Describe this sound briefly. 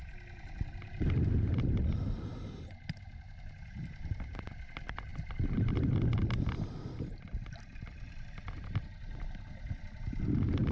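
A diver breathing through a diving regulator underwater.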